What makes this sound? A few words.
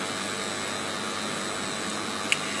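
room tone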